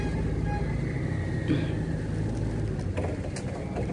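An engine running, a steady low drone that fades near the end.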